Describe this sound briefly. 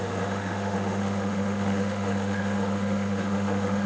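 Metal-cutting bandsaw running on its high speed setting, its blade cutting slowly down through a cast aluminium alloy car wheel rim.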